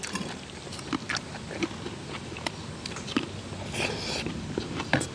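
Several people eating at close range: chewing, lip smacks and small clicks as they bite into green onion kimchi and curry rice, with a short slurp about four seconds in.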